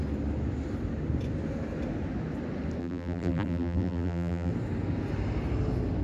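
Steady low rumble of town traffic, with a few short faint clicks.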